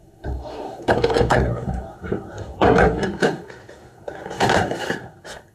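Plastic film-developing reels and the tank's centre column being handled and fitted into a developing tank: a run of clattering and knocking, the sharpest clack about two and a half seconds in.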